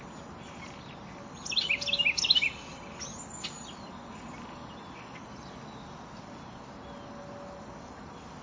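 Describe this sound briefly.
Carolina wren singing.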